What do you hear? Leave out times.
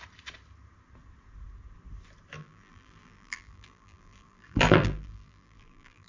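Small metallic clicks and taps of hand tools and a feeler gauge being worked at the valve rocker arms of a four-stroke scooter engine during valve clearance adjustment.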